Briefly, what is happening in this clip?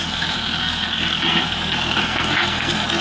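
Kubota M6040SU tractor's diesel engine running as the tractor drives closer, growing steadily louder, with scattered sharp clicks and knocks.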